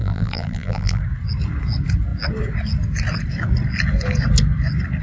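A macaque biting and chewing kernels off an ear of corn on the cob: a scatter of short, crisp clicks and crunches.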